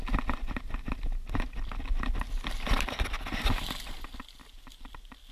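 Old Schwinn mountain bike rattling and clattering over a rough dirt trail, with a low rumble of wind buffeting the microphone. Leaves and branches brush past about two and a half to three and a half seconds in, and the rattling quietens over the last couple of seconds.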